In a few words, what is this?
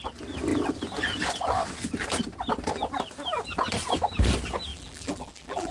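chicken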